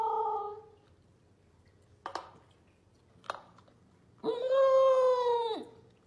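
Corgi puppy howling: a short high howl just after the start, then a longer, louder howl of about a second and a half whose pitch sinks slowly and drops off at the end. Two sharp clicks fall between the howls.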